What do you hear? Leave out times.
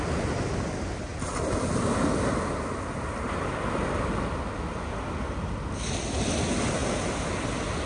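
North Sea surf breaking and washing up the beach in three swells.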